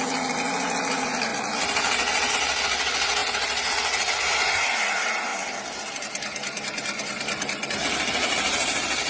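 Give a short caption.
Engine sound of a custom radio-controlled model vehicle running steadily.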